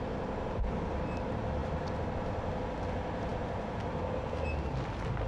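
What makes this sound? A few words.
car engine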